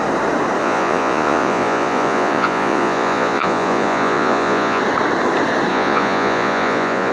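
River water running steadily over shallow rapids, with a few brief sharp ticks, the loudest about three seconds in.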